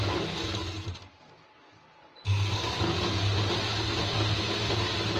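DECENT sewing machine stitching a seam in a sleeve, running steadily. It slows and stops about a second in, then starts again sharply about two and a half seconds in and keeps running.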